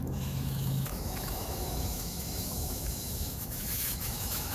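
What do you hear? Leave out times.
Hands rubbing and pressing self-adhesive roof sealing tape down onto an RV roof, with the paper backing rustling and scattered brief scrapes and clicks, over a steady low rumble.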